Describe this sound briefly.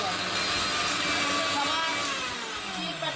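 Electric mixer-grinder running at full speed, grinding the lentils for the dalpuri filling into paste.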